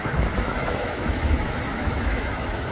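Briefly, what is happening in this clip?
Jet engines of a climbing Airbus A350 airliner just after takeoff, a steady roar, with gusty wind rumbling on the microphone.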